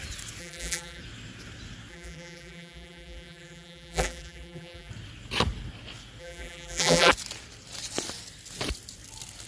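A few scattered crunches and crackles of dry leaf litter and twigs underfoot, the loudest and longest about seven seconds in.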